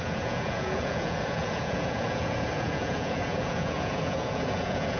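Steady background noise of a busy street, with vehicle engines running and no horn or voice standing out.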